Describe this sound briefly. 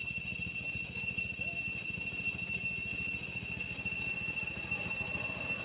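Steady high-pitched insect drone, as of cicadas, with a low engine-like rumble underneath and a couple of faint short calls.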